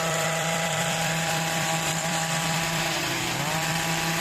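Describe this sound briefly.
Petrol long-reach pole hedge trimmer running hard, its engine held at high revs with the throttle eased off and opened again several times as the blade cuts.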